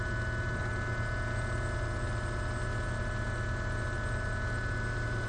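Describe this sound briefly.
Ultrasport 555 turbine helicopter in flight, heard from inside the cabin: a steady turbine whine of several high tones over a loud low rotor and transmission hum.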